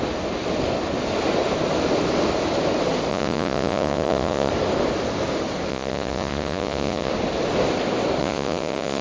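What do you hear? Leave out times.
Rough surf and breaking waves washing steadily.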